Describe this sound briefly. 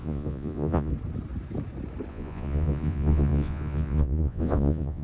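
Wind buffeting the microphone in a rough low rumble, over a car running close by.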